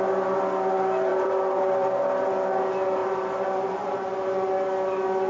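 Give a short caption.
Several ship horns sounding together in salute, long steady notes at different pitches overlapping.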